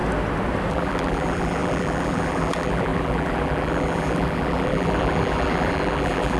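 Steady rushing of wind on the camera microphone, with one sharp click near the middle.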